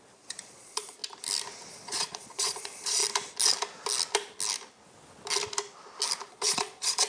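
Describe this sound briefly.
Hand ratchet clicking in quick runs, with small metallic clinks, as the bolts holding the ignition coil packs on a Yamaha F225 outboard powerhead are driven down.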